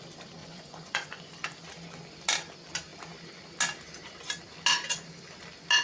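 A metal spoon clinking and scraping against a ceramic plate as cubed vegetables and peas are pushed off it into a pan. About ten sharp clinks come irregularly, the loudest about four and a half and five and a half seconds in.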